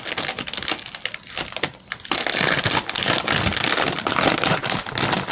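Clear plastic bag crinkling as hands handle it with a rhinestone case inside, a dense crackle that grows louder a little before halfway through.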